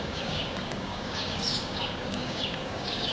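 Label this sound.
bird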